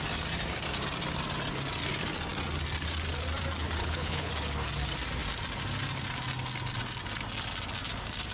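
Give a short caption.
Car-wash pressure washer running, its motor humming low with a steady hiss of spraying water over it.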